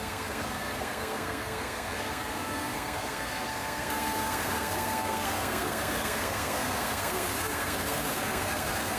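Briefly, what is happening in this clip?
Woodmaster 4-axis, 16-spindle CNC wood milling machine running, its cutters machining turned wooden chair-leg blanks: a steady mechanical whir with a constant hum.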